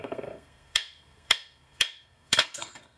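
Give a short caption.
Small-engine carburetor being knocked to free a stuck part: a brief rattle.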